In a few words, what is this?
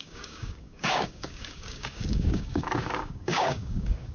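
shovel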